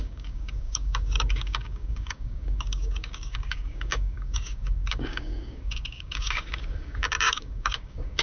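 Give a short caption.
Irregular small plastic clicks and taps as hands twist and pry at a stuck bulb socket in the back of a Toyota 4Runner's HVAC control panel.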